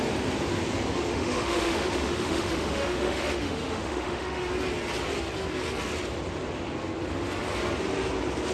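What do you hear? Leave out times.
Several winged sprint cars' V8 engines racing around a dirt oval. Their sound is a loud, continuous engine drone that wavers in pitch as the cars go by.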